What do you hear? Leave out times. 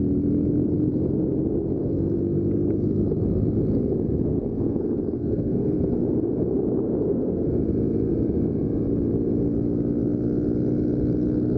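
Small single-cylinder four-stroke motorcycle engine accelerating hard on board.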